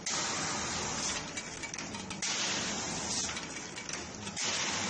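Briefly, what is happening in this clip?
Facial tissue soft-pack packaging machine running in a steady cycle.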